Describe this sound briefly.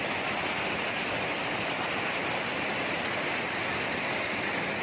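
Steady, even rush of fast-flowing water at a small crossflow micro-hydro turbine, with no separate machine tone standing out.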